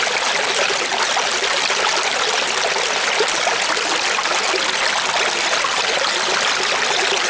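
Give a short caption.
Steady rushing of running water, like a flowing stream, even and unchanging, with almost no low end.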